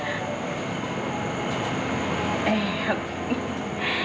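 Steady rushing rumble of background noise, with a few short voice sounds about three seconds in.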